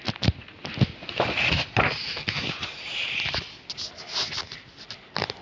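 Paper rustling and light clicks and knocks from a book's pages being handled, with the sharpest knock about two seconds in.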